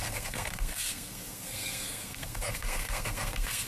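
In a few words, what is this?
pen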